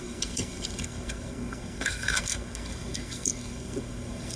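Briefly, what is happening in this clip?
Scattered small clicks and clinks of a screwdriver and small plastic and metal parts being handled and set down while a Logitech G Pro Wireless mouse is taken apart to remove its switch module. They come in short clusters over a steady low hum.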